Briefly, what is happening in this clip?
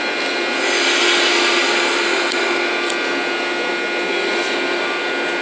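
JNR 117 series electric train at a station platform, with a steady electrical hum carrying several fixed tones.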